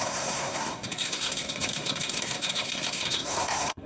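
Hand-operated metal flour sifter dusting powdered sugar, its mechanism making a fast, even clicking rattle that stops abruptly near the end.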